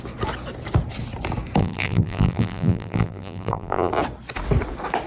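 Handling noise: scattered light clicks, taps and brief rustles as plastic blister-card packaging and the phone are picked up and moved about.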